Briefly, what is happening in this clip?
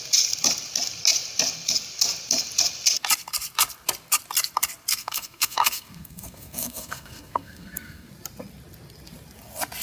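Wooden pestle pounding salt in a terracotta mortar.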